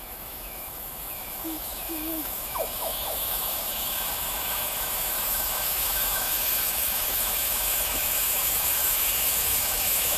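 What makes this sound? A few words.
freight train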